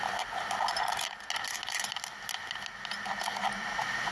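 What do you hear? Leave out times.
Skis scraping and crackling over packed snow on a downhill run, with wind rumbling on the microphone.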